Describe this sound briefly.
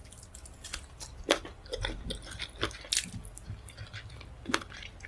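Close-miked chewing and biting as a woman eats chicken drumsticks with rice and tomato stew: irregular sharp mouth and teeth clicks.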